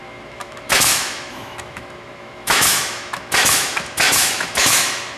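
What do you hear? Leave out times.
Pneumatic brad nailer firing 5/8-inch brads through a thin lauan plywood block into a pine stretcher frame: one sharp shot.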